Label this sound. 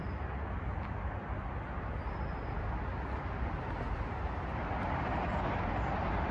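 outdoor ambience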